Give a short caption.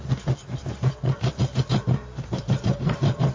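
Brass threaded fitting being screwed by hand into a fire-extinguisher tank.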